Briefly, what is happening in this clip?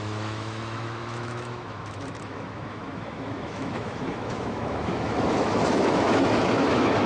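Heritage diesel locomotive working a train past on the line.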